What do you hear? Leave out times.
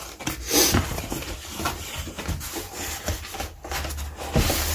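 A cardboard model-train box being opened by hand.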